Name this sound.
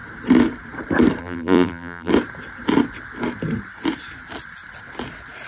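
chewing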